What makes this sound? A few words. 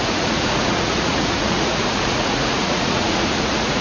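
waterfall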